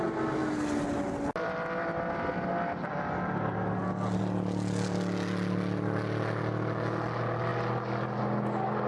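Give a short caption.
Mercedes-Benz SLS AMG GT3's naturally aspirated 6.2-litre V8 racing engine at high revs on track.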